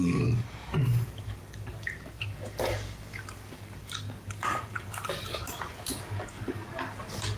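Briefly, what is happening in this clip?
Close-up eating sounds of pasta: wet chewing, with scattered sharp clicks of chopsticks against the pan.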